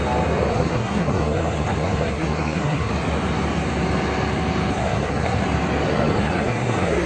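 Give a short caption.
Firefighting aircraft's engine droning steadily overhead, with a constant low hum.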